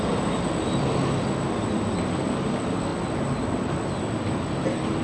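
Steady outdoor ambience of a city waterfront: a low, even hum under a wash of noise, with a few faint, short bird chirps near the end.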